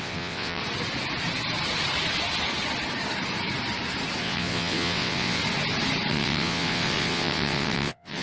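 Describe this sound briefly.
Steady background noise of a roadside food stall, with motorbike traffic passing in the street.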